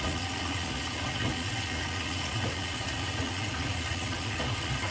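Front-loading washing machine running its wash cycle: a steady motor hum from the turning drum, with water and laundry sloshing inside.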